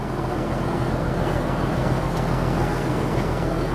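Fishing boat's engine running steadily under way, a low even hum under a constant hiss of wind and water.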